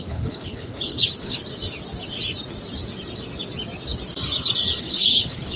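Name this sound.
birds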